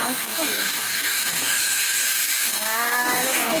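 Children's voices over a steady hiss: brief chatter, then a drawn-out cheer near the end that runs into laughter.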